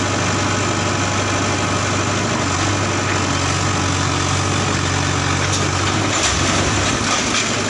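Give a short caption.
JCB 3DX backhoe loader's diesel engine running steadily as the machine works at demolishing a building.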